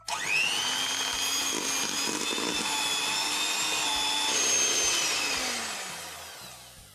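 Electric hand mixer running, its beaters creaming margarine and butter in a plastic bowl. The motor whines up to speed about a third of a second in, runs steadily, then winds down and stops near the end.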